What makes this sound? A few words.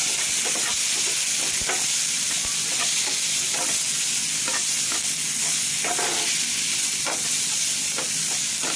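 frying pan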